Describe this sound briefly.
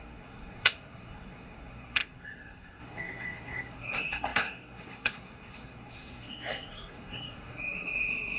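Kitchen knife cutting through firm tofu onto a bamboo cutting board: about ten sharp knocks of the blade on the board, spaced unevenly.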